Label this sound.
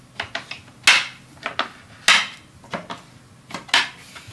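objects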